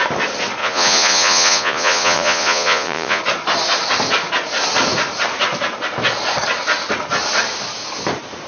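A dog panting rapidly and rhythmically, the stress panting of an anxious dog being introduced to an e-collar. A few short bursts of high hiss come and go over it.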